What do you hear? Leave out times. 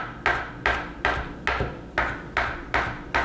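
Chef's knife mincing garlic on a cutting board.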